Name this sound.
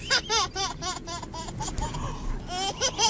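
baby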